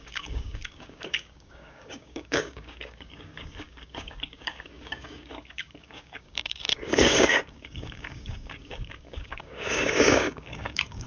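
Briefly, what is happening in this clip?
Close-up mukbang eating: a wooden spoon clicking and scraping on a plate as jajangmyeon black-bean sauce is scooped up.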